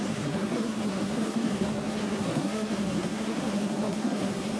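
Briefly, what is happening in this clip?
Airboat engine and air propeller running loud and steady.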